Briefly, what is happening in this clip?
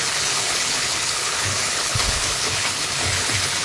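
Fenugreek leaves and spice masala frying in oil in a kadhai, with a steady sizzle as a silicone spatula stirs them. The water has cooked off and the oil has separated, so the mixture is frying rather than simmering.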